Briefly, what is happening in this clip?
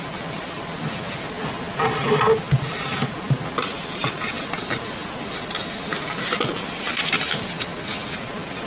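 Square origami paper being folded and creased by hand on a wooden tabletop: intermittent rustling and scraping as fingers run along the folds, with a few light clicks and taps.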